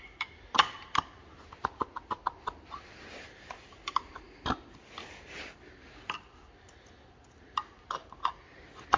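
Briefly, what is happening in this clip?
Sharp clicks and taps of a flat-blade screwdriver prying a plastic cover up off its studs on a Caterpillar RD-4 engine. The taps come irregularly.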